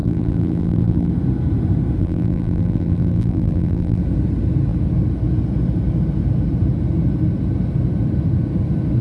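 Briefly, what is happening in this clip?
Steady low rumble of a jet airliner in flight, heard from a window seat inside the cabin: engine and airflow noise with a faint steady whine.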